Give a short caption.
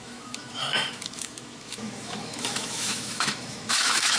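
Dishes and utensils clinking and knocking on a counter.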